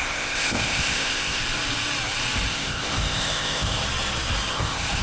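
Bosch power driver spinning a step drill bit as it cuts a hole through the side of a metal box, running steadily with a brief dip about two and a half seconds in.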